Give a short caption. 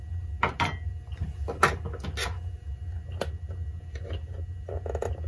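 Handling noises as the back cover of an old synchronous electric clock is worked loose: scattered clicks and light knocks.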